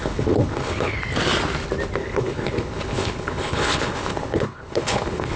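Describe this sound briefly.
Rustling and crackling of the floating hide's silver-lined tent fabric as it is handled and fitted onto the hide's frame, with several sharp clicks and knocks scattered through.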